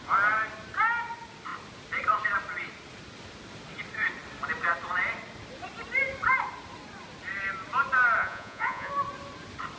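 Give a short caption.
Special-effects canyon set on the Studio Tram Tour erupting.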